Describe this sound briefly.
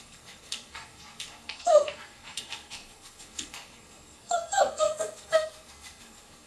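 Young Parson Russell terrier puppy whimpering and yipping.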